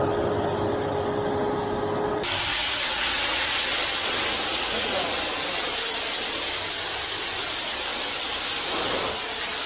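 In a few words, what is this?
concrete tools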